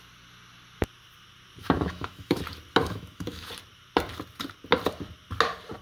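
Wooden spoon stirring and tossing raw kohlrabi cubes with olive oil and seasoning in a plastic mixing bowl: a run of irregular knocks and clatters that starts about two seconds in. A single sharp click comes a second before it.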